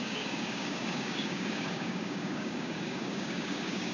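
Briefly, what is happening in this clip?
Steady hum of city traffic, an even wash of noise without any single sudden sound.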